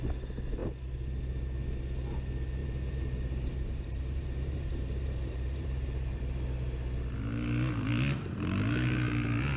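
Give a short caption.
Motorcycle engine running steadily, heard from the rider's own helmet or handlebar camera, with traffic around.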